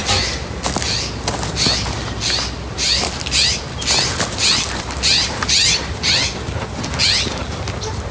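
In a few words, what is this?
animal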